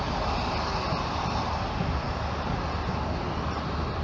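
Steady road noise inside a moving car: tyres and engine with a rush of wind, even and unbroken.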